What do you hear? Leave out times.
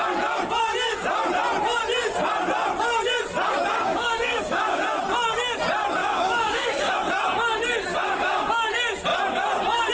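A large crowd of protesters with many voices raised at once, overlapping into a loud, unbroken din.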